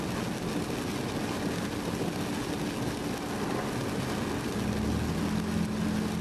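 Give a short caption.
Heavy rain on a moving car and tyres hissing on the wet road, heard from inside the cabin, over the car engine's steady hum.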